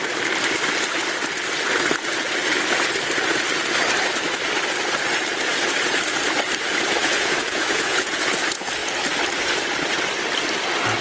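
Stream water running steadily, with a few light knocks.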